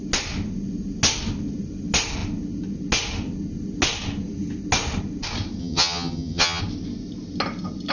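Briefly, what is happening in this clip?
Hand hammer striking red-hot steel on an anvil, forging out a blade blank cut from an old railway locomotive bearing.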